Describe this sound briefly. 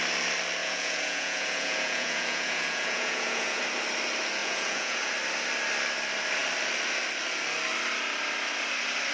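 Corded electric power tool running steadily against a wooden panel.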